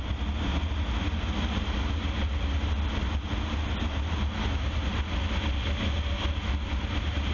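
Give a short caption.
CFM Shadow microlight's pusher engine and propeller running steadily in flight as a loud drone.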